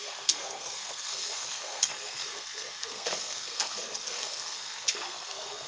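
Cabbage and cauliflower sizzling as they stir-fry in a pan, with a spatula clicking and scraping against the pan every second or so as the vegetables are turned.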